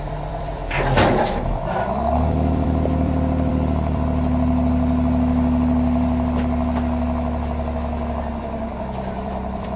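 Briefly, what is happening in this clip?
Heavy trash compactor running and compacting bags of diapers: a steady mechanical hum that shifts up and down in pitch as the ram loads and eases, in two long cycles, with sharp clanks.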